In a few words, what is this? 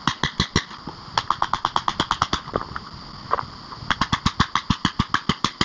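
hammer and chisel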